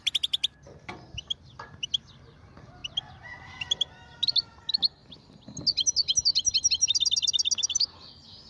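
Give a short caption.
European goldfinch singing.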